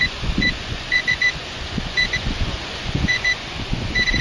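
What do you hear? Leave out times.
Handheld pinpointer, a Garrett Pro-Pointer, probing a dug hole in the soil.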